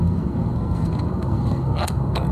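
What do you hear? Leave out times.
Car's engine and tyre road noise heard from inside the cabin while driving, a steady low rumble with a few faint clicks.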